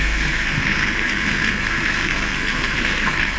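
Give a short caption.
Underwater ambience picked up by a diving camera: a steady hiss flecked with many small clicks.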